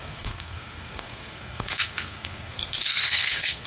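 Handling noise from a tape measure and a cotton T-shirt: a few light clicks and taps, then a short rustle near the end.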